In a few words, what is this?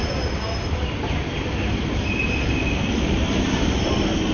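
train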